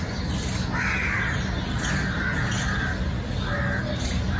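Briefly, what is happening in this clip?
Morning bird calls over a low steady hum.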